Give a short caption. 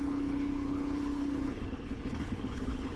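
Suzuki DR-Z400E's single-cylinder four-stroke engine running under way at steady revs.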